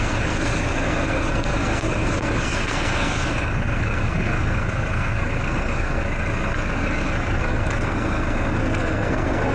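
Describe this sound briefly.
A vehicle engine idling with a steady low hum.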